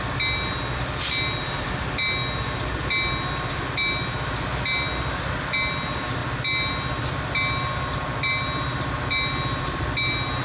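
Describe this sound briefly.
A diesel train running past on the line with a steady low rumble.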